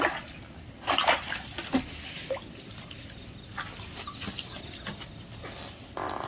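Irregular splashes and drips of water with scattered small knocks as wet fishing gear and a landing net are handled, plus a short rattling patch near the end.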